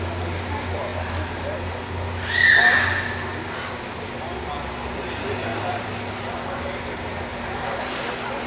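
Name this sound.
animal call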